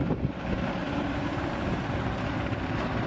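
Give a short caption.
Kobelco SK200 hydraulic excavator working in sand and gravel: its diesel engine runs steadily under load with a droning hydraulic note that comes and goes, over scattered knocks and scraping from the bucket in the gravel.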